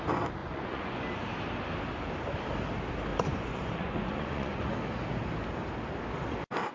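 Steady rumble of distant jet airliners taxiing at an airport, with no distinct events. It cuts out abruptly near the end.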